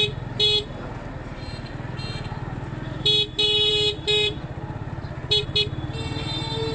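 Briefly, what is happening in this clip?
Motorcycle engine running steadily under way in town traffic, with a vehicle horn honking in quick clusters of short beeps, a few times across the stretch.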